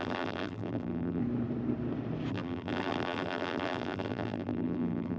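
Faulty appliance running with a steady hum, broken every three and a half seconds or so by a loud crackling, hissing burst lasting about a second or two. The appliance is full of water and overheating its cord.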